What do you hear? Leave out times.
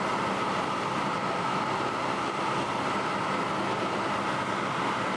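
Cessna 172's piston engine and propeller running steadily in flight, heard from inside the cabin as a constant drone.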